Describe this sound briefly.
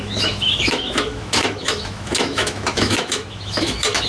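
Thin painted sheet-metal trailer skin being flexed back and forth by hand so that it tears along a scribed line, giving a rapid, irregular run of crackling clicks and pops as the metal fatigues.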